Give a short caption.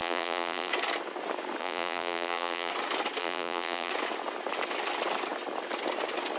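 Roughing gouge cutting a wooden spindle blank on a foot-powered spring pole lathe: a rapid, dry chattering of the tool on the spinning wood, in runs broken by short pauses.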